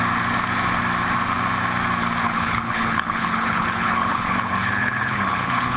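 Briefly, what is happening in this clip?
Ski-Doo 800 two-stroke snowmobile engine running at speed, its pitch rising and falling several times with the throttle.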